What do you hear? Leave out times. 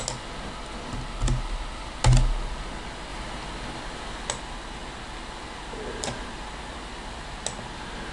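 A few scattered computer-mouse clicks over faint room hiss, about six in all.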